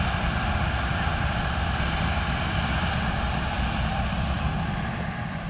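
Massey Ferguson 385 tractor's four-cylinder diesel engine running hard and steady under heavy load, hauling a trolley piled with sugarcane. The drone eases off slightly near the end.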